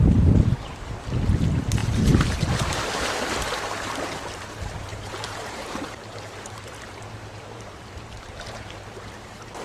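Stream riffle running over stones, a steady hiss of fast shallow water, with wind buffeting the microphone in the first second. The water noise is strongest a few seconds in, eases off, and picks up again briefly near the end.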